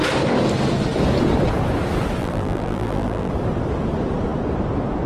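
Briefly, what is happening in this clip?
Crashing and cracking of steel and debris as a large ship's bow rams a smaller vessel's superstructure.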